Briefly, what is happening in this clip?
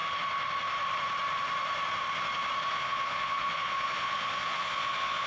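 B-52H Stratofortress taxiing on its eight TF33 turbofan engines. The jets give a steady, loud whine with a strong high tone over a dense hiss.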